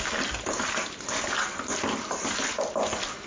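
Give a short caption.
Hands mixing spice-coated raw chicken wings in a stainless steel bowl.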